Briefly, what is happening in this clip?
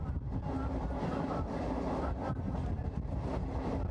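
Electric multiple-unit (EMU) local train running on the line, heard from its open doorway: a steady noise of wheels on rail, with many rapid clacks over the track.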